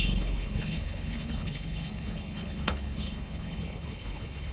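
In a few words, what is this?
vehicle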